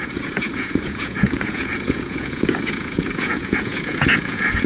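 Footsteps on paving, short knocks about two a second, over a faint steady background hiss.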